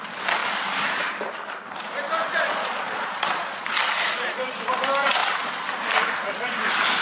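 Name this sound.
ice skates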